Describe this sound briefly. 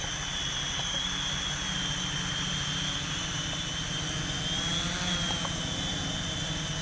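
WOV Y6 500 Y6 multicopter's six electric motors and propellers giving a high whine that wavers in pitch with throttle as it flies.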